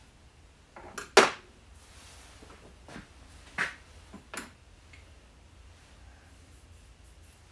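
Small metal engine parts and tools being handled on a workbench: a sharp knock about a second in, then a few lighter clicks and taps over the next few seconds.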